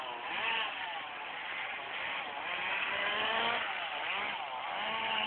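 Radio-controlled car's motor running, its whine rising and falling in pitch as the throttle changes.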